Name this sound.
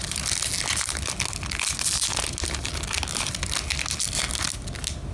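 booster pack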